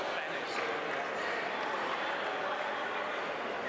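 Steady hubbub of a crowd in a large sports hall, with many voices talking and calling out over one another.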